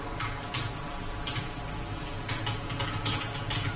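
Keystrokes on a computer keyboard as a word is typed, a sparse, irregular series of clicks. A steady low hum runs beneath.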